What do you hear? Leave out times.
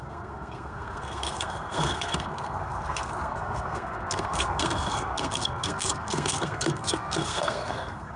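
A St. Bernard moving about in snow: scattered crunches, scrapes and thumps from its paws and muzzle pushing through the snow.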